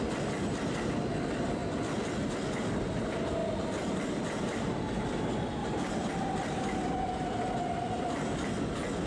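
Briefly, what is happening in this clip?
Kawasaki R160B subway train running into an elevated station.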